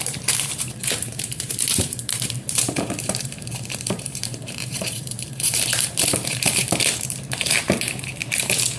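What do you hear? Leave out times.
Foil wrapper of a Pokémon trading-card booster pack crinkling and tearing as it is opened by hand.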